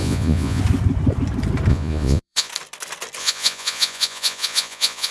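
Low, steady rumble of the boat's engine that cuts off abruptly about two seconds in. It is followed by rapid, dry typewriter-style clicking, about four clicks a second, with no low end.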